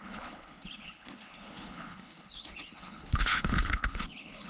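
Fly rod sections knocking and rattling as they are slid into a rod tube, a burst of clatter lasting about a second past the middle. Just before it, a bird calls with a few quick, high, falling chirps.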